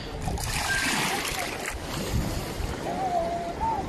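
Choppy sea water splashing close by for a second or so, then lapping, over a low wind rumble on the microphone.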